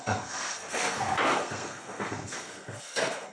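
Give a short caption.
Irregular knocks and clatter from plates, cutlery and a plastic lunchbox being handled on a stainless-steel kitchen counter.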